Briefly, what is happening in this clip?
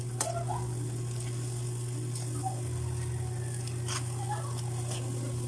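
Rice noodles being tossed with metal tongs in an aluminium wok of bubbling broth: a steady sizzle, with a few sharp clicks of the tongs against the wok. A steady low hum runs underneath.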